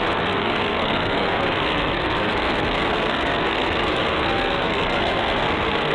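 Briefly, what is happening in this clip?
Steady, loud rushing noise of a car driving along a paved road: tyre and wind noise, with no clear engine note standing out.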